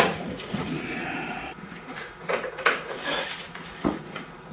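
Hands handling cables and fitting a plug into a socket on the camera body: a few sharp clicks and knocks amid rustling.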